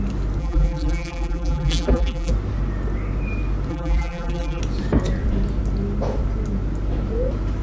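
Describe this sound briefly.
A ceramic soup spoon and utensils clink against a ceramic bowl while noodles are lifted out and broth is scooped, with small drips of broth.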